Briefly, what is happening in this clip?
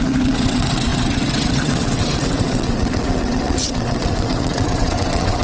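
Ural Tourist sidecar motorcycle's flat-twin engine running and pulling away.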